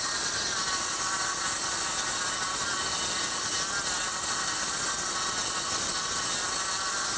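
Kobalt 24-volt 6-1/2-inch cordless circular saw ripping through two stacked half-inch OSB sheets, the motor and blade running steadily under load. It is powered by an 8 amp-hour high-output battery that holds the voltage up and cuts fast.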